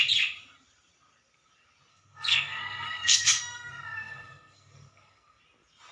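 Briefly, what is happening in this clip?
Small caged parrots chirping in short high bursts, with a rooster crowing several times, its long falling calls the loudest sounds.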